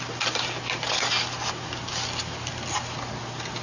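Small scissors snipping through cardstock: about five short cuts, most of them in the first two seconds and one more near the three-second mark.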